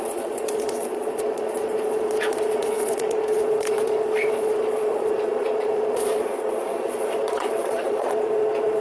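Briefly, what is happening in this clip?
Small handling sounds of a utility knife cutting and scraping cable insulation on a wooden table: scattered light clicks over a steady hum.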